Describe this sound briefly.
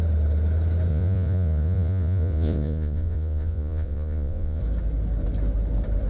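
1970 Chevy C50 dump truck's engine running under way, heard from inside the cab. The engine note climbs.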